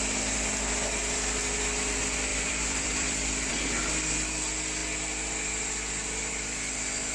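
Automatic nylon cable-tie strapping machine running: its vibratory bowl feeder and air compressor give a steady mechanical hum and buzz, with a slight change in tone about three and a half seconds in.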